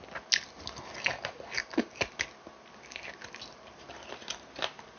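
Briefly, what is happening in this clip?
A person chewing and crunching food close to the microphone, with many short crisp crunches and clicks at an uneven pace.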